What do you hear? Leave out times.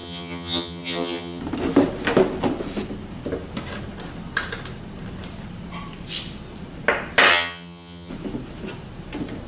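Hands handling and taking apart the plastic casing of an HP Deskjet F2410 all-in-one inkjet printer: irregular clicks, knocks and rattles of plastic parts, with a few louder knocks.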